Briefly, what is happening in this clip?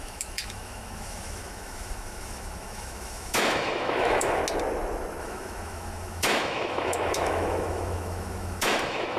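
Russian Nagant M1895 revolver firing 7.62×38mmR rounds.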